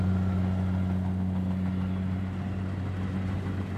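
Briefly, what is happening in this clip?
Kubota DC-70 Plus rice combine harvester running steadily while it cuts standing rice: a diesel engine's low, steady hum under busy mechanical noise.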